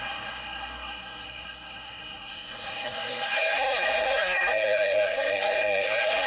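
Miniature steam locomotive's steam whistle sounding one long blast of about four seconds, a chord of several notes that swells, holds, then cuts off. A brief hiss of steam comes near the start.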